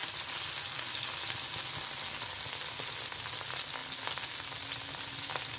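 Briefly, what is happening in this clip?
Curry leaves frying in hot mustard oil in a pan: a steady sizzling hiss with scattered small crackles.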